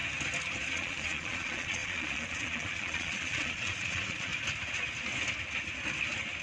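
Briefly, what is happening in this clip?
John Deere 5210 tractor's three-cylinder diesel running steadily under load while pulling a rotavator through dry soil.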